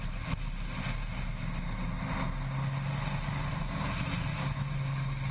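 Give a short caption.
Honda Gold Wing motorcycle riding at road speed. The engine note rises and falls with the throttle under a steady rush of wind and road noise.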